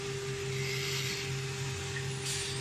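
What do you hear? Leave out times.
ATC CNC router spindle running with a steady high whine while routing a wooden door panel, over a low machine hum, with a few short knocks.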